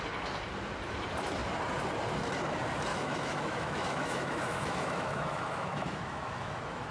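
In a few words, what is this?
train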